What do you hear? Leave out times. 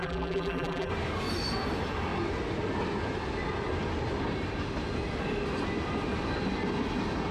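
Freight cars of a mixed freight train (covered hoppers, tank cars, centerbeam lumber flats) rolling steadily past: a continuous loud rumble and rattle of steel wheels on the rails.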